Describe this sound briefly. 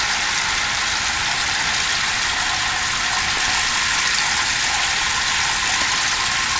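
Diamond Rain Fountain running: thin streams of water falling through its tiered shelves, a steady, even patter like gentle rain.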